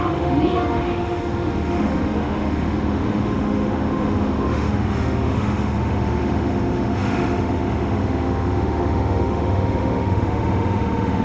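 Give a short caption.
Interior of a Fukuoka City Subway 1000N-series car: a steady hum and whine of its electrical equipment with several level tones.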